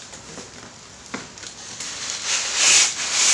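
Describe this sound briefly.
Cardboard packaging being handled as a boxed electric grill is pulled out of its shipping carton: a few sharp knocks and rustles.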